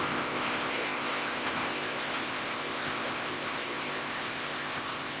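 Torrential rain pouring down on the roof of an indoor riding arena: a loud, steady, deafening rushing noise with no break.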